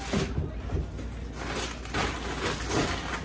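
Goods being handled and rummaged out of a large cardboard box: scattered light knocks and rustles of packaging.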